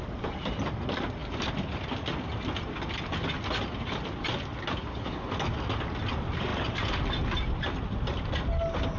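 Narrow-gauge steam locomotive passing with a train of open carriages: a continuous clatter of wheels over the track, with many sharp clicks.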